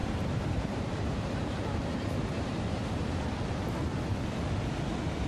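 Steady rush of a waterfall and the fast rocky stream below it, an even hiss that does not change.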